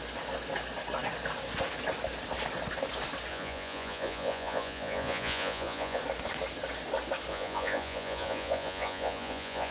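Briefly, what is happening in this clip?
Aquarium water trickling and bubbling steadily, with many small pops scattered through it and a low hum underneath.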